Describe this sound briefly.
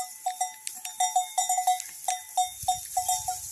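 Metal bells hung on a flock of sheep clanking as the animals move and graze: short single-pitched strikes in quick irregular clusters.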